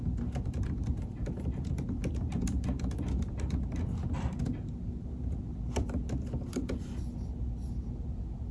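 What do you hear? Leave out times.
Typing on a computer keyboard.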